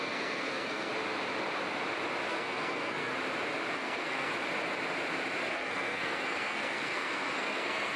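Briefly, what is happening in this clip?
Airbus A220's Pratt & Whitney PW1500G geared turbofan engines at taxi power.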